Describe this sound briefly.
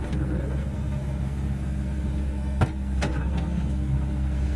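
Diesel engine of a CAT 307E2 mini excavator running steadily as it digs, with several sharp knocks and clanks along the way.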